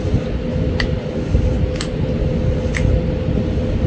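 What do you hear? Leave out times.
Pressure flaking Florida coral with a copper flaker.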